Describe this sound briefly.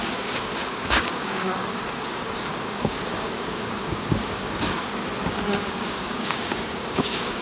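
Honey bees humming around an open hive, with a steady high-pitched insect trill behind. A few faint knocks come from the wooden hive boxes and frames being handled.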